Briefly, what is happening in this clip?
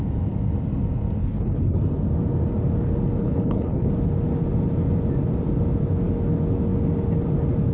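Airliner cabin noise on approach: a steady low rumble of engines and airflow.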